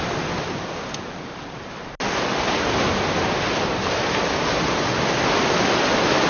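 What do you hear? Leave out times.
Sea surf breaking and washing against a rock breakwater: a continuous rushing wash that swells and eases as each wave breaks.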